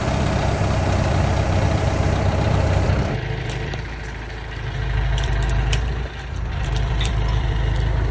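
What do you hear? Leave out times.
Diesel engine of a Manitou MT 1740 telehandler running steadily while its boom works as a crane.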